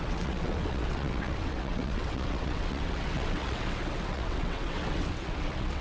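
Steady low engine and road rumble of a 4x4 vehicle on the move, with wind noise on the microphone.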